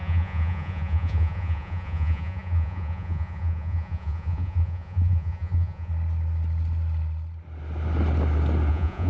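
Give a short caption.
Ford 7810 III tractor's 6.6-litre six-cylinder diesel engine running under load while pulling a disc harrow.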